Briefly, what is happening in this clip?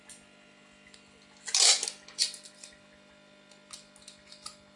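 Plastic aquarium background film being pressed and smoothed by hand onto the tank's back glass.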